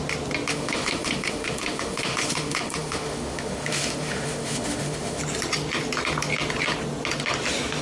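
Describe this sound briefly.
Fork stirring and whisking a thin sauce in a small bowl.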